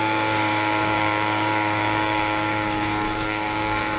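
Small handheld two-stroke gas leaf blower running steadily at a constant speed, blowing air into a campfire.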